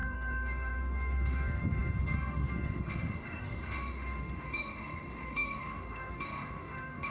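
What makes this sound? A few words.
crossing bell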